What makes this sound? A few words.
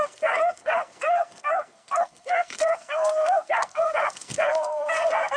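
beagle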